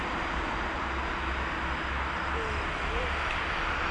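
Distant Airbus A321-231 jet engines, IAE V2500 turbofans, at takeoff power during the takeoff roll: a steady rushing noise.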